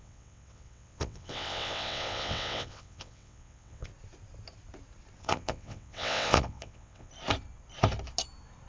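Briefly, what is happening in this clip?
Cordless drill driving big wood screws through a metal post retainer into a wooden fence rail.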